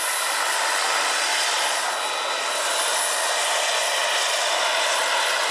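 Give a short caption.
Large turbine-powered RC scale Gazelle helicopter flying, its Jakadofsky Pro 6000 turbine giving a steady high whine over a dense rushing noise.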